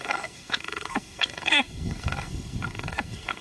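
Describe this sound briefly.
Aggressive cock pheasant giving a rapid series of short calls, some falling in pitch.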